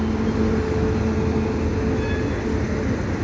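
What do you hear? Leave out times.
Indian Railways express train, an electric locomotive hauling LHB coaches, passing close by: a steady rumble and rattle of wheels on the rails.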